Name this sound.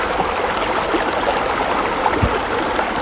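water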